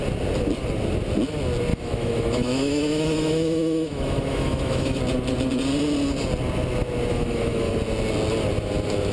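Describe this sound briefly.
A Suzuki RM250's single-cylinder two-stroke engine at full ride. Its note climbs sharply, breaks off and climbs again over and over as the bike is run hard through the revs.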